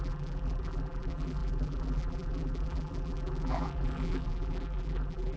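Motorhome engine running with road noise, heard from inside the cab while it drives slowly: a steady low rumble.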